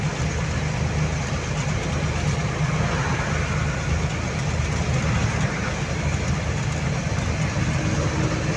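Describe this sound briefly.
Truck's diesel engine running steadily at highway speed with tyre and road noise, heard from inside the cab.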